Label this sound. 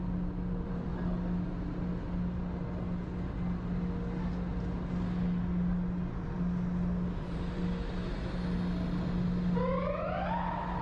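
engine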